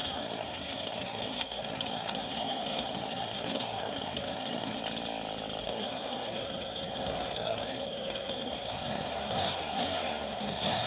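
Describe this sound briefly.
Osaka two-stroke chainsaw running steadily.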